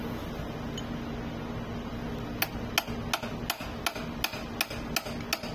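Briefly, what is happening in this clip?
Hammer tapping a steel punch against the gear shaft in a small dough mixer's gearbox, to knock the gear loose during a bearing change. There are about ten sharp metal taps in quick, even succession.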